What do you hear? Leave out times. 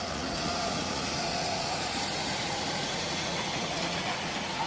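Massey Ferguson tractor running with a Maschio Gaspardo Rapido Plus DMR4000 power harrow attached: a steady engine hum with a thin high whine over it, growing gradually louder.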